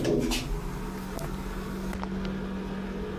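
Kone elevator car and landing doors opening at a floor: the door operator hums steadily for about three seconds, with a couple of light clicks, and stops just before the end as the doors finish opening.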